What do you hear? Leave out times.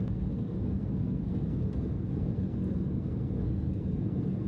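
Cabin noise of an Embraer E190 airliner taxiing: its twin turbofan engines running at low taxi power, a steady drone with a faint high whine above it.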